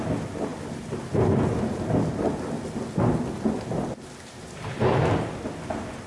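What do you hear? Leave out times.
Thunderstorm.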